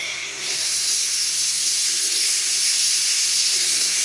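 Narrow-gauge steam locomotive 762 venting a jet of steam low down beside the track: a loud, steady hiss that starts about a second in.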